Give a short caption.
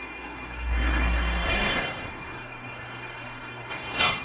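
Thyssenkrupp hydraulic elevator riding up one floor, with a steady low hum from the pump motor through the ride.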